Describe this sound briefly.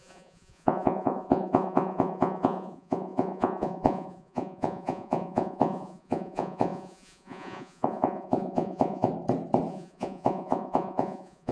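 Cleaver rapidly chopping cucumber into fine shreds on a wooden chopping board.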